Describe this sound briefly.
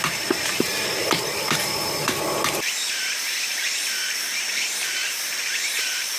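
Knife work on firewood: sharp knocks of a blade being struck and cut into a stick, in two bunches.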